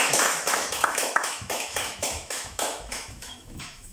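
Small audience applauding, the claps thinning out and fading away.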